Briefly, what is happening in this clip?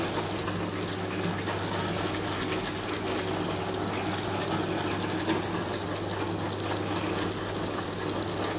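Automatic form-fill-seal pouch packing machine running, a dense steady mechanical noise over a constant low hum.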